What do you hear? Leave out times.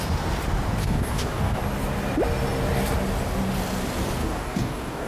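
Steady vehicle engine and street traffic noise.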